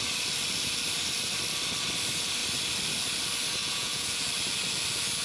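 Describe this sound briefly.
Electric angle grinder grinding the burred back edge of a steel lawnmower blade: a steady motor whine under the hiss of the abrasive disc on steel.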